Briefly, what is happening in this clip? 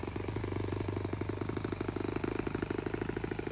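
Saito FA-65 MKII four-stroke glow engine turning a propeller, running steadily.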